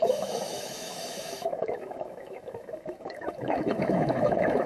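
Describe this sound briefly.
Scuba diver breathing underwater through a regulator.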